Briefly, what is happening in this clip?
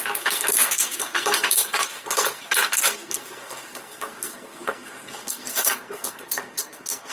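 Irregular metallic clicks and clinks of a socket wrench and steel parts against the aluminium crankcase of a Honda CBR250 MC22 engine as it is reassembled by hand.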